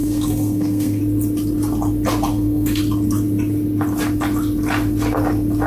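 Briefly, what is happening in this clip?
Eating sounds: a fork tapping and scraping in foam takeaway boxes, and chewing. Light clicks are scattered throughout.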